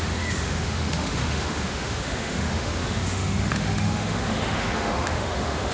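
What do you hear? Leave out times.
Outdoor park ambience: a steady low rumble of road traffic, with faint voices in the background.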